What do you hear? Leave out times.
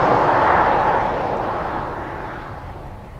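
A motor vehicle passing by.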